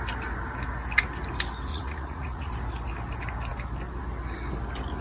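Cat chewing wet cat food from a plate: faint, irregular little clicks of chewing, a few a second.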